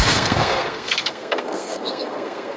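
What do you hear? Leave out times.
Wind and sea noise on an open fishing boat.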